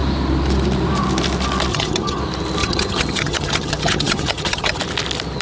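Plastic Seychelle filter water bottle, filled with water and soil, being handled at the cap and raised: a run of sharp, irregular plastic clicks and taps starting about two seconds in and coming thicker toward the end, over a steady low outdoor rumble.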